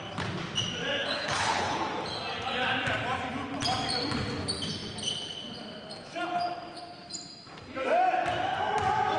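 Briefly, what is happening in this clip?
Basketball game sounds in a large gym: a ball dribbled on the hardwood floor, short sneaker squeaks, and players' voices calling out.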